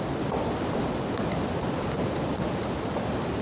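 About half a dozen faint, scattered clicks and ticks: a spanner wrench unscrewing the sight dome housing on an ARO 2000 series air-line lubricator.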